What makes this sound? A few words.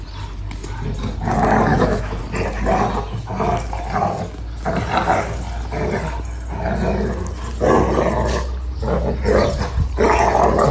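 dog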